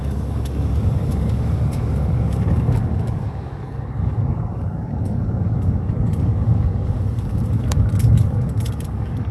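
Car cabin noise while driving: a steady low rumble of engine and tyres on the road, with a few light rattling clicks now and then.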